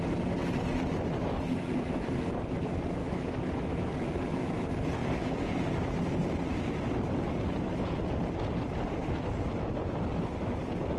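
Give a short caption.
A passenger train running along the line, heard from on board: a steady rumble of engine and wheels on the track.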